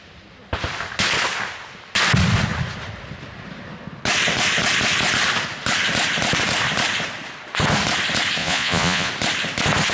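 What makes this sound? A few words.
gunfire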